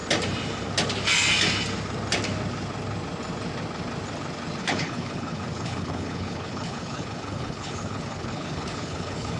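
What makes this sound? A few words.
truck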